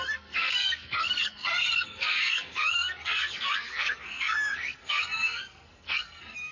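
Feral puppy whimpering and yelping: a quick series of high, wavering whines, about two a second, that thin out after about five seconds.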